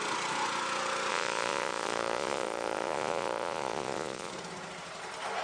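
Small gasoline engine of a pressure washer running steadily; about three and a half seconds in its pitch drops and it slows, the level falling away.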